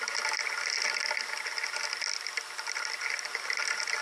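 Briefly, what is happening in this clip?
Rain or hail striking a hard surface.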